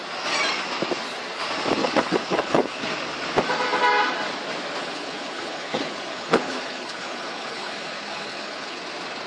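Steady traffic noise with a run of sharp knocks and rattles, then a short horn toot about four seconds in and another single knock a couple of seconds later.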